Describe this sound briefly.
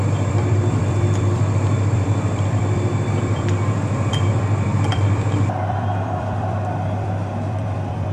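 Steady low hum of room noise, with a few faint sharp clicks as a blue-and-gold macaw works its beak on the cap of a glass beer bottle.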